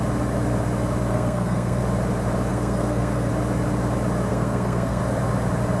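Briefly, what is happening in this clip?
Diesel locomotive engines idling with a steady low hum.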